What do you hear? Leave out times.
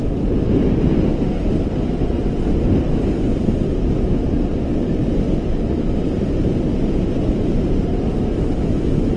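Wind from the paraglider's flight rushing over the handheld camera's microphone: a steady low rumble.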